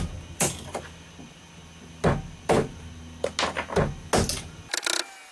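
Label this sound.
mallet and chisel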